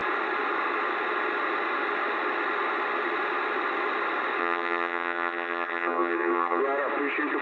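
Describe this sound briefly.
Bearcat CB radio receiving channel 28 on AM: a loud, steady hiss of static.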